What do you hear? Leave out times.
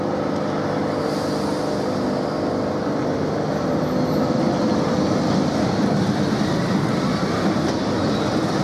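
Lisbon heritage tram, a Remodelado streetcar, rolling past on street rails with its steel wheels running over the track, mixed with street traffic.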